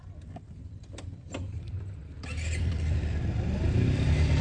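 A few light clicks, then about halfway in a motor scooter's engine starts and runs with a low hum, growing louder toward the end.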